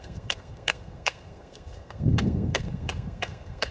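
Knife blade striking a wooden bow-drill spindle stick, chopping knots off it: a series of sharp knocks, about two or three a second, with a short low rumble about two seconds in.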